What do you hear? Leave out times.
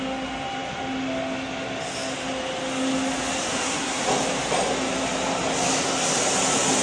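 Bombardier T1 subway train in a station, its motor whine and wheel-on-rail noise growing louder, with a high hiss at the loudest part.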